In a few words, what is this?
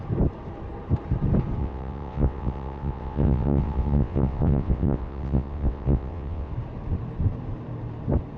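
wind noise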